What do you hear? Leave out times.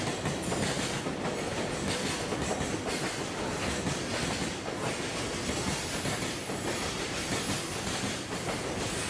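Freight train of container flatcars rolling steadily past on the rails: continuous wheel-and-rail rumble with rhythmic clickety-clack as the wheels cross rail joints, and a brief thin wheel squeal now and then.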